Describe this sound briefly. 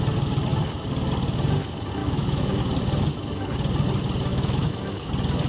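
John Deere tractor's diesel engine running steadily as it pulls a tine cultivator through dry soil, with the level dipping briefly several times.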